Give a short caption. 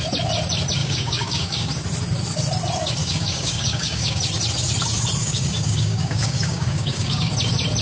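Outdoor bird ambience.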